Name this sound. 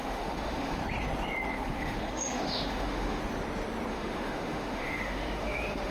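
bird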